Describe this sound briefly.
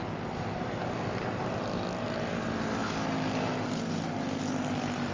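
Engines of small race cars running laps on an oval, their pitch rising and falling again and again as the cars throttle through the turns and pass.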